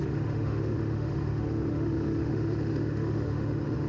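Off-road vehicle's engine running at a steady pitch, neither revving up nor slowing.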